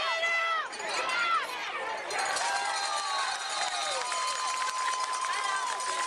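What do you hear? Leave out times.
Football crowd in the stands, many voices cheering and shouting over one another.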